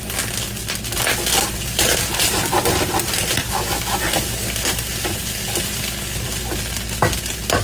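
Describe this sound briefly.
Crab fried rice sizzling in a non-stick wok while a wooden spatula and a metal spoon stir and scrape it, with many quick clicks and knocks of the utensils against the pan.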